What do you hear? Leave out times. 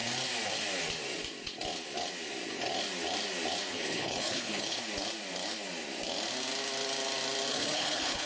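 Craftsman S205 20-inch 46 cc two-stroke chainsaw running just after a cold start, its engine still cold.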